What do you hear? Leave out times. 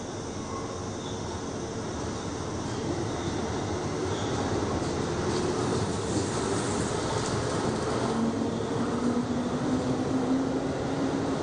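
JR West 221 series electric multiple unit pulling away and picking up speed. Its motor whine climbs slowly in pitch while the running noise of wheels on rail grows steadily louder.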